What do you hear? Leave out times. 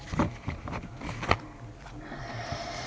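A stack of trading cards being handled and leafed through by hand: a few light taps and clicks.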